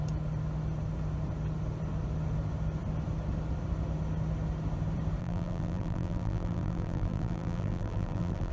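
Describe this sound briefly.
Steady low road and engine drone inside a moving car's cabin, with a constant hum under it.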